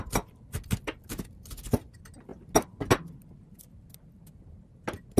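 Kitchen knife slicing an onion on a bamboo cutting board: a quick run of sharp knocks of the blade on the board, a few more, then a pause before another short run of knocks near the end.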